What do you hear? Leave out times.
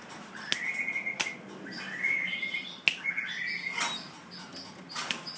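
Oriental magpie-robin giving short chirping calls again and again, with a few sharp clicks in between.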